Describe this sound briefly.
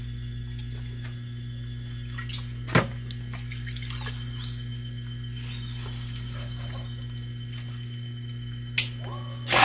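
Tap water running into a stainless-steel bowl and splashing as chopped oxtail is rinsed by hand, washing off lime.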